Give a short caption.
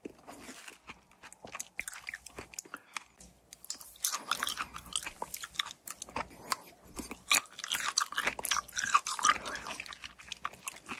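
Close-miked wet chewing and biting of fresh fruit, with crisp crunchy clicks.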